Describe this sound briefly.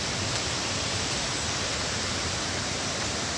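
Waterfall rushing: a loud, steady wash of falling water that does not change.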